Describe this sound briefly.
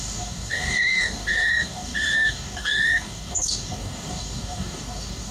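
Baby long-tailed macaque calling: short, high-pitched squeaky cries, each rising and falling, in a quick run of about seven.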